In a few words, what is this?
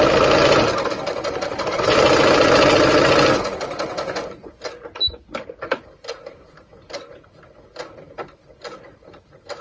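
sewing machine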